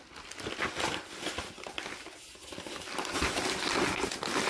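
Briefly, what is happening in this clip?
Packaging crinkling and rustling in repeated irregular bursts as it is handled by hand, with some tearing, in a small room.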